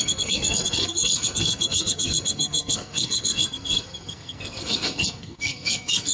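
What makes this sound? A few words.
grosbeak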